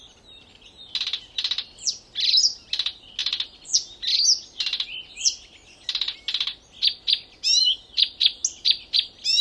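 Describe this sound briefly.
A bird calling and singing: a string of short chirps and sweeping whistled notes.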